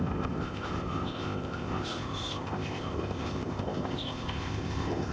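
Wind rushing over the microphone and road and engine rumble from a two-wheeler ride through town traffic, a loud steady noise heavy in the low end.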